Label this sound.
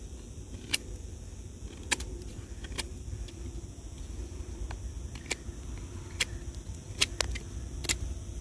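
knife batoning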